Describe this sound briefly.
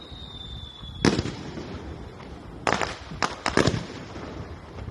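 Aerial fireworks shells going off.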